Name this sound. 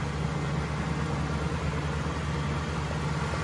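car engine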